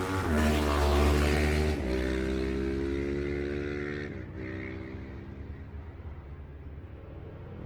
Jacksons Ln, Scarborough, UK - olivers mount road racing 2021 ...
bob smith spring cup ... twins group A qualifying ... luhd pm-01 mics to zoom h5 ...
22 May 2021